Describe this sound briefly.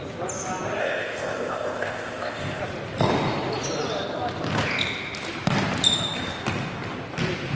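Indoor futsal game: players shouting and calling to each other, with the ball being kicked and bouncing on the wooden hall floor in sharp thuds, all echoing in the large hall.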